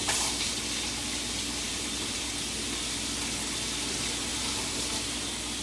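Kitchen tap running hot water, a steady rush that starts suddenly and is shut off about six seconds later.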